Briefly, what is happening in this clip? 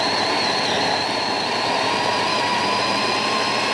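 Small electric press-top food chopper running steadily as it purées chopped tomatoes, its motor whine rising slightly in pitch.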